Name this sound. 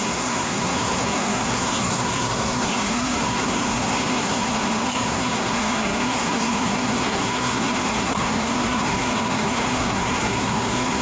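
engine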